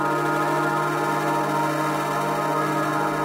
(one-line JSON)
{"title": "Middleton Light Railway - Middleton Light Railway 1758", "description": "The worlds oldest working railway", "latitude": "53.77", "longitude": "-1.54", "altitude": "37", "timezone": "GMT+1"}